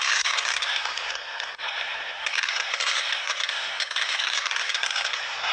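Fireworks crackling: a dense, unbroken run of rapid small pops and sparkling crackles, with little deep booming.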